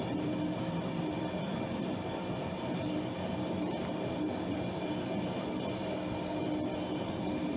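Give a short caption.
A train in motion heard from inside the driver's cab: steady running noise with a humming drone, and a few sharp clicks from the wheels on the track.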